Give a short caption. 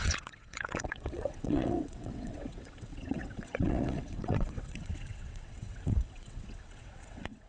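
Underwater rumble with scattered knocks and clicks.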